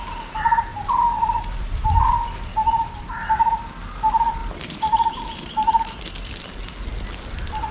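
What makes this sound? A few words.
bird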